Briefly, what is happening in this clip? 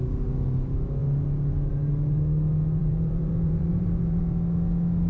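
Honda Clarity accelerating hard from a stop in electric (EV) mode, Normal drive setting, heard from inside the cabin.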